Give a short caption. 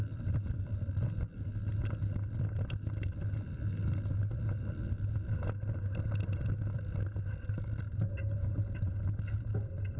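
Mountain bike riding fast down a sandy dirt trail: a steady, heavy low rumble of wind buffeting the ride camera's microphone, with tyres rolling over the dirt and frequent clicks and knocks from the bike rattling over bumps.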